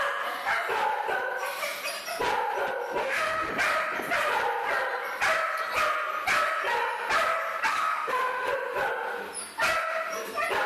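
Young dog yelping and whining over and over, about two short cries a second without a break.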